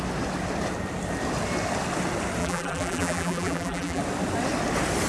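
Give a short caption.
Steady low drone of a large cruise ship under way, its engines and machinery humming, mixed with wind buffeting the microphone and the wash of harbour water.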